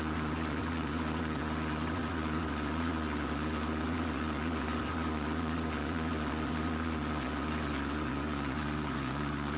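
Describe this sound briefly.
Light amphibious seaplane's propeller engine idling on the water in a steady drone.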